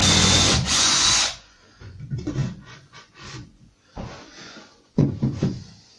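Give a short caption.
Cordless drill-driver running at speed into a timber batten, with a brief break.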